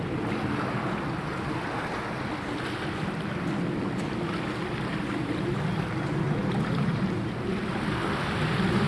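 Small waves washing steadily onto a sandy shore, with wind across the microphone; the wash swells a little near the end.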